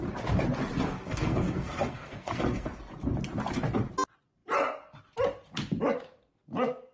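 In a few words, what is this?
dog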